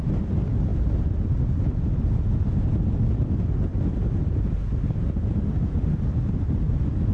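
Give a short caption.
Steady low rumble of wind buffeting the microphone together with road noise from a car driving at speed.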